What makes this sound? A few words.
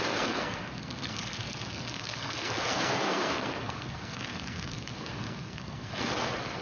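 waves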